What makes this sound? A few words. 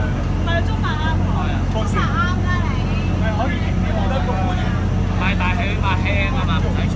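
boat engine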